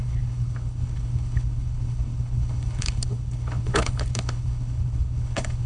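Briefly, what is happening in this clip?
Scattered light clicks and taps of plastic stamping supplies being handled on a craft desk, such as a stamp positioning tool and ink pad cases.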